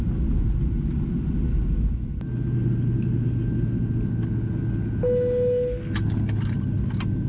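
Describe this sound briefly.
Jet airliner cabin noise by the wing: a heavy rumble of the aircraft rolling on the ground, with an engine whine slowly falling in pitch as the engines wind down.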